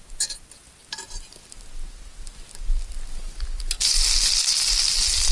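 Butter melting in a hot cast-iron skillet: a few light clicks of a metal fork against the pan, then from about two-thirds through a loud, steady sizzle as the butter foams.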